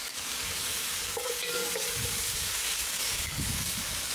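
Diced onions, carrots and celery sizzling steadily in hot oil in a cast-iron Dutch oven while being stirred and turned with metal tongs: the vegetables are being roasted before the tomato paste goes in.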